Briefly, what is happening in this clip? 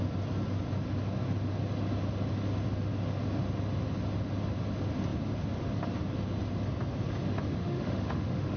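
Inside the driver's cab of a ČD class 340 dual-system electric locomotive under way: steady running noise of the locomotive and its wheels on the rails, with a constant deep hum and a few faint clicks.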